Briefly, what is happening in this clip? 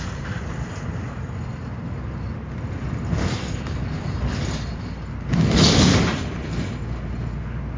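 Steady road and engine noise heard from inside a moving car, with three brief louder rushes.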